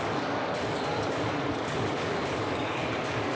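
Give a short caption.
Basketball dribbled on a wooden court in a reverberant sports hall, with repeated ball thuds, a few short squeaks and a steady background of hall noise.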